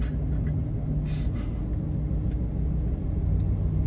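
Steady low rumble of a car driving at road speed, heard from inside the cabin: engine drone and tyre noise, with a couple of brief hisses in the first two seconds.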